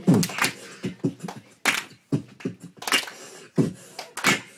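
Beatboxing into a microphone: a vocal beat of sharp kick- and snare-like hits, about two to three a second.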